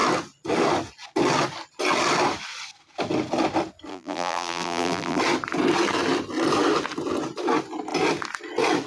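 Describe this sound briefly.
Repeated gritty scraping strokes of a shovel working wet concrete mix, scooping it up to fill a steel culvert mould.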